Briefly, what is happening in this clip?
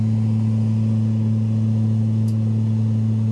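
The Saab 2000's Rolls-Royce AE 2100 turboprops and six-blade propellers are heard from inside the cabin during the climb: a loud, steady propeller drone with a strong low hum.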